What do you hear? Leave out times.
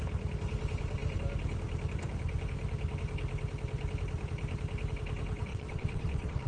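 A mini excavator's diesel engine idling steadily, with a rapid, even chugging beat.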